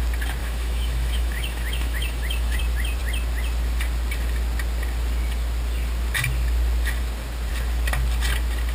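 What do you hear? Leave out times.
A steel shovel blade being driven into packed dirt and lifting soil while digging a ditch, heard as scattered knocks, scrapes and clicks.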